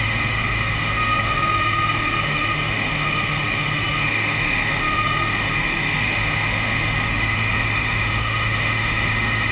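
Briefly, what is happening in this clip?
Ultralight trike's engine and propeller running steadily in cruising flight, a constant drone with a steady higher whine, heard close from the cockpit with wind noise over the microphone.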